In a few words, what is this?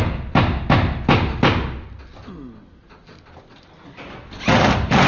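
cordless drill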